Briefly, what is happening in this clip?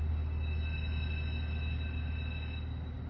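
Ship diesel engines running with a loud, steady low drone.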